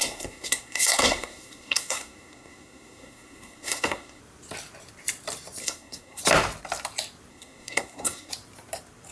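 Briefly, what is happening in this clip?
Storage containers and food items clicking and knocking as they are handled and set down on refrigerator shelves: scattered single taps.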